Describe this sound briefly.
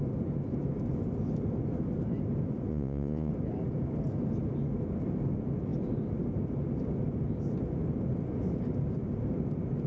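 Steady cabin noise of an Airbus A320 in flight: an even, low rumble of jet engines and rushing airflow heard from inside the passenger cabin.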